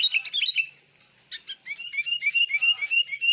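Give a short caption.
Sooty-headed bulbul (kutilang) singing.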